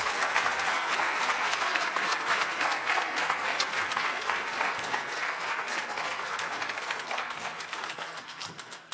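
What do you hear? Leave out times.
Audience applauding, starting at once, holding steady.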